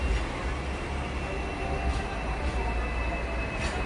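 Hong Kong double-decker tram running along its street track, heard on board: a steady low rumble with a faint high whine and a couple of light clicks.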